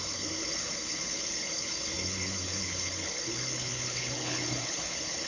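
Running water, a steady rushing hiss, with long low bass notes of a beat underneath.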